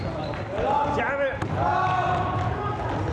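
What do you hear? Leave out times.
Players' trainers squeaking and thudding on a wooden sports hall floor as they run and cut, several short squeaks and scattered footfalls.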